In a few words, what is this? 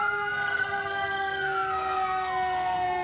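siren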